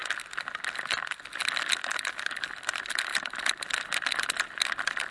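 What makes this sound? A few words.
wind noise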